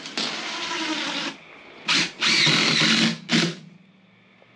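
Cordless DeWalt impact driver driving screws into a wooden frame. A run of about a second comes first, then three shorter bursts, the middle one the longest.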